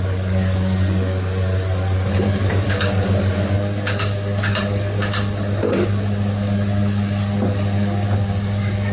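Steady low appliance hum, with a few light clicks and knocks of glass jars being handled and set down on a table. The loudest knock comes about five and a half seconds in.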